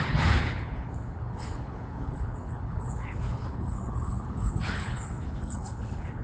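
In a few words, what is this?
crow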